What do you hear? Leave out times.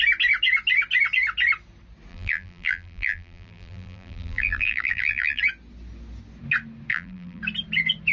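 Caged yellow-vented bulbul (trucukan) singing in its agitated 'gacor emosi' manner.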